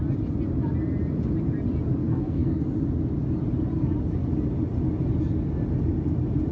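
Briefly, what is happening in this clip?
Steady cabin noise inside a Boeing 737-800 on descent, heard from a window seat by the wing. Its CFM56 engines and the airflow over the fuselage make an even, deep rumble that does not change.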